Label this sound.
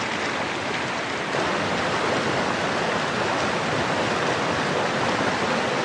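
waterfall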